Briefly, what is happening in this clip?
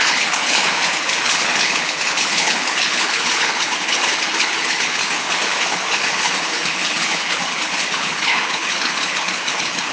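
A loud, steady mechanical running noise that starts suddenly and holds even throughout.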